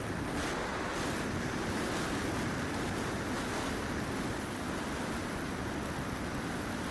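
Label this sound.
wind noise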